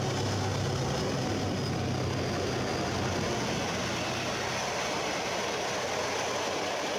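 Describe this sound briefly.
SM42 diesel-electric locomotive approaching and passing at speed.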